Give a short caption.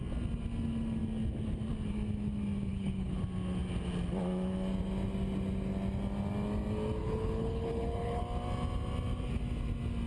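Yamaha R6 inline-four sport-bike engine at full riding speed. The engine note drops and climbs through the corners.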